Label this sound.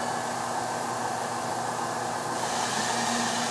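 electric hoist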